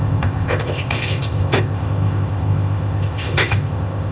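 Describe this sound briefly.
Small pink plastic KAM snap parts clicking lightly as they are picked up off the mat and handled in a palm, a few scattered faint clicks over a steady low hum.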